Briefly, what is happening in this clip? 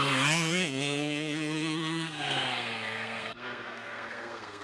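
Single-cylinder two-stroke engine of a Suzuki RM 80/85 motocross bike being ridden hard, its pitch climbing through each gear and dropping off again and again as the throttle opens and closes.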